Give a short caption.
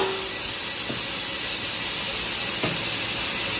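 ZYL-75 screw and bonded washer assembly machine running with its hopper and conveyor feeding and packing: a steady mechanical hum with three sharp clicks.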